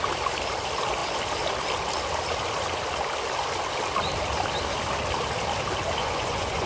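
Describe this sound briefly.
A shallow, rocky forest stream running steadily over stones.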